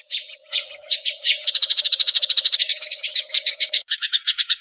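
House sparrows chirping in a fast, continuous chatter of many short chirps, resuming after a half-second gap at the start.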